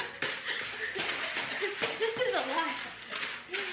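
Laughing and half-spoken voice over the scraping and crunching of a wooden spoon stirring cornflakes coated in melted marshmallow in a plastic mixing bowl.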